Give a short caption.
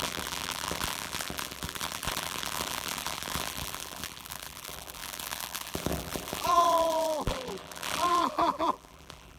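Consumer fireworks going off.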